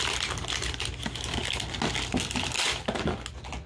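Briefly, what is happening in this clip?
Toy packaging crinkling and tearing as it is unwrapped by hand, with sharp clicks.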